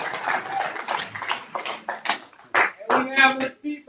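Applause dying away to a few scattered hand claps, then a voice about three seconds in.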